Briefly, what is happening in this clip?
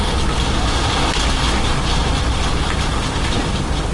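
Steady rain falling, with scattered sharp drips and splashes off the edge of a corrugated roof.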